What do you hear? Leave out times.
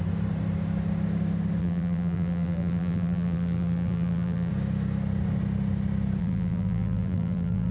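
A car engine idling steadily.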